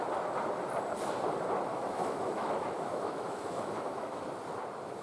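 Lumber stacking system running: steel drive chains and conveyors clattering steadily as dimension boards ride up the inclined chain elevator, with a few light board knocks, gradually getting quieter toward the end.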